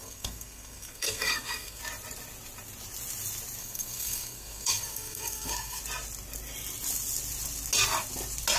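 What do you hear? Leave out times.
Metal spatula scraping and tapping against a non-stick frying pan as an egg omelette is folded and shaped, several sharp strokes over the faint, steady sizzle of the omelette frying.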